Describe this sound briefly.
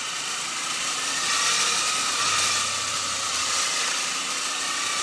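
Steady wind and road noise from riding a motorcycle, with the engine running underneath.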